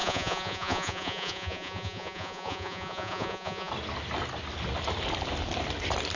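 Footsteps on concrete, a few taps and scuffs at the start and a cluster near the end, over a steady outdoor hiss.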